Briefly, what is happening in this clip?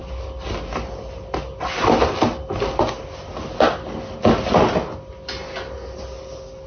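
Rustling and soft knocks of a canvas tote bag being handled and packed, in short scattered bursts, over a faint steady hum.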